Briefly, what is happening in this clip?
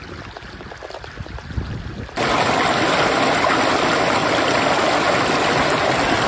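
Shallow creek water rushing and splashing between boulders in a small cascade, a steady running-water sound.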